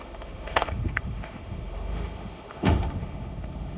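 Lexus RX300 SUV crawling over rutted soft dirt: a low steady rumble from the vehicle, broken by a few sharp knocks, the loudest about three seconds in.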